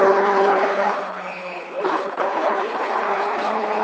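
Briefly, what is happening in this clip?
Rally car engine revving hard and shifting through the gears.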